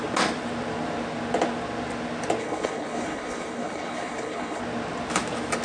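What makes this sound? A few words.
laptop keyboard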